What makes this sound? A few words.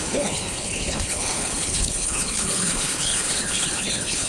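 animal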